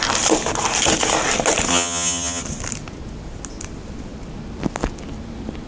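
Paper CD sleeve and cardboard box packaging crinkling and rustling as the driver disc is lifted out, for about three seconds, then a single light tap about five seconds in.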